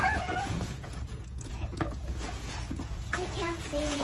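A large cardboard-and-plastic toy package being handled and lifted out of a cardboard shipping box, with a few knocks and cardboard scraping. Brief high vocal sounds come at the start and once more near the end.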